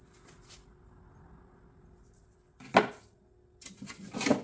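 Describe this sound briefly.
Wooden pieces being handled and set into a wooden table frame.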